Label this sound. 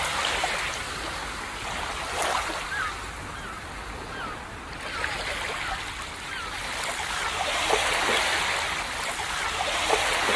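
ocean waves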